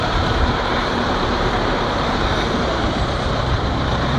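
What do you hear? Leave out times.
Steady road-traffic noise from a jam of stationary trolleybuses and cars, with a continuous low rumble.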